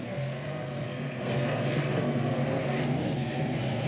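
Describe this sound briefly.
Racing hydroplane engine running at high speed.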